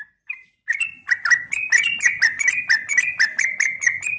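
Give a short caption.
Caged yellow-vented bulbul (trucuk) singing: a few short calls.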